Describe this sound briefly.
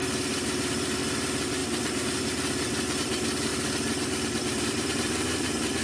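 Miniature Cison V8 model engine running and driving a model six-speed transmission in third gear, with the wheels spinning off the ground.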